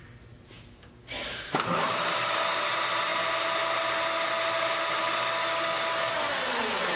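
DoAll Romi 13-5 engine lathe's spindle and headstock gears starting with a click about two seconds in, then running at a steady speed with a steady whine. Near the end the pitch falls as the spindle and chuck slow to a stop.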